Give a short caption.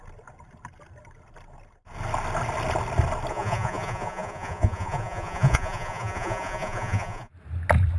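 River water rushing and splashing around a kayak, heard through several cut-together clips.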